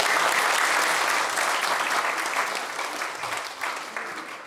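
Audience applauding, loudest at first and slowly dying away.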